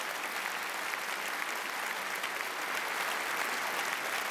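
Theatre audience applauding steadily, many hands clapping at once.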